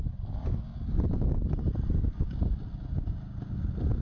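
Vintage trials motorcycle engine running at low revs, the throttle opening and closing unevenly as the bike comes down a dirt slope.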